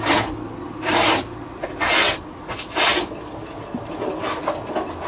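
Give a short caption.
Hotpoint HF8B593 front-loading washing machine tumbling a small load of wet laundry.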